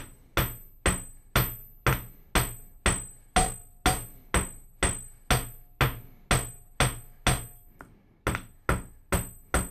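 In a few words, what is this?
hammer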